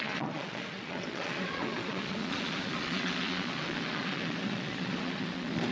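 Steady, noisy ambience of an ice hockey game in a rink, with one sharp knock about half a second in.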